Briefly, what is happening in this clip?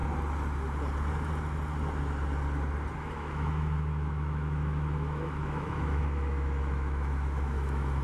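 Car engine drone and road noise while driving at steady speed.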